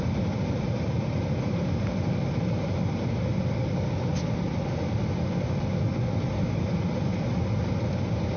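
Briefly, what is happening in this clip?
Steady low road and engine noise of a Jeep driving along a paved road, heard from inside the cabin.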